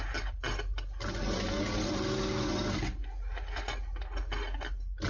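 Mitsubishi LS2-130 industrial lockstitch sewing machine stitching a seam in two bursts, each speeding up and slowing down, with a stop of about a second between them and another near the end. The motor hums steadily underneath throughout.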